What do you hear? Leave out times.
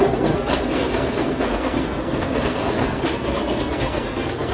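Vintage R1/9 subway cars running through a tunnel, heard at the car's end door by the gap between cars: a steady, loud rumble of wheels on rail with frequent clicks over the rail joints.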